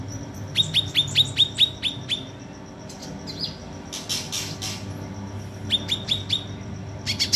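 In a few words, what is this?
songbird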